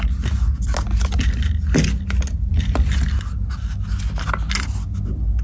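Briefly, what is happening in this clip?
A leather sandal being handled: its large metal buckle gives light clicks and jingles, and the leather strap scrapes, with a few sharper clicks scattered through. A steady low hum runs underneath.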